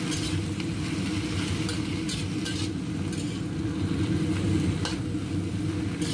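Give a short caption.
Lettuce sizzling as it is stir-fried in a stainless steel wok.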